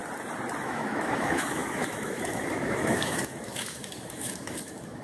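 Wind rushing over the microphone, with scattered crackles of dry leaf litter as a hand reaches into it.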